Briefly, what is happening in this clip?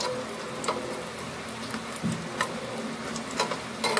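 Battered green chilli pakoras deep-frying in hot oil in a steel kadai.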